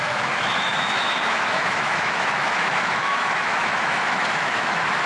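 A large audience applauding steadily, a sustained ovation.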